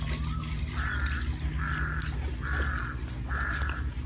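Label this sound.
crow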